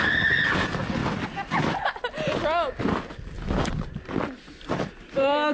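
Young voices shrieking and laughing without words, with short bursts of noise between the cries; the loudest is a long, wavering shriek near the end.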